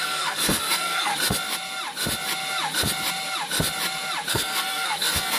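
Ford 6.0L Power Stroke diesel turned over on its starter with the glow plugs out and no fuel, for a compression test. It gives a steady cranking whine that sags in pitch in an even rhythm, about once every three-quarters of a second. The cylinder under test builds about 390 psi.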